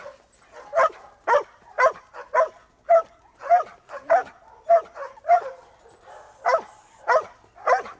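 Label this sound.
dog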